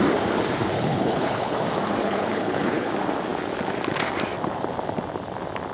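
Steady low rumble with wind buffeting the microphone, and a brief crackle about four seconds in.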